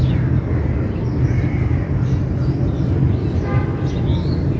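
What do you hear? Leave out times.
Crows cawing again and again, with smaller birds chirping and a steady low background hum.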